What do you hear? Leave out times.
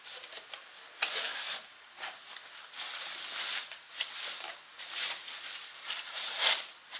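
Unboxing handling noise: paper manuals, a plastic wrapping bag and foam packing inserts rustling and crinkling inside a cardboard box, with scattered sharp clicks and knocks.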